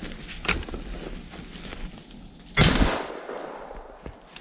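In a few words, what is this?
gunshot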